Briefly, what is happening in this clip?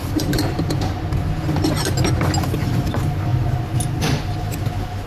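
Scattered light clicks and clinks from plastic intake parts being handled and lifted out of the engine bay, over a steady low hum.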